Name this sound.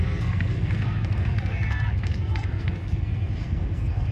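shouting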